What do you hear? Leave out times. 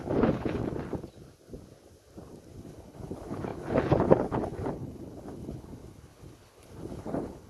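Wind buffeting the microphone in irregular gusts.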